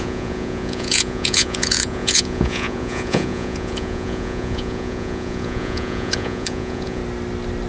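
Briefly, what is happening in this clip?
Clicks and rattles of a hand-held RJ-45 crimping tool being handled and its jaws worked.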